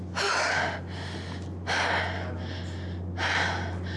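A woman breathing hard after a set of burpees: three heavy, gasping breaths about a second and a half apart as she catches her breath.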